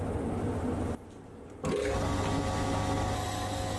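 Sieg C3 7x14 mini metal lathe starting up about two seconds in and running unloaded with a steady, multi-toned whine, after a low background hum.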